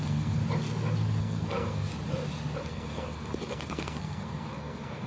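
Boxer dog rolling in long grass and getting to its feet, with a few short sounds from the dog. About three and a half seconds in, a quick run of sharp clicks comes as it shakes its head.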